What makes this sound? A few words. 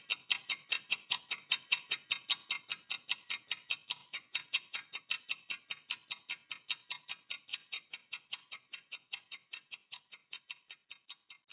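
clock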